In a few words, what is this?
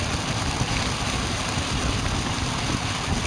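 wind and runners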